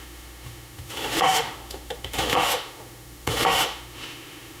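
Chef's knife chopping an onion on a wooden cutting board: three short runs of knife strikes, about a second apart.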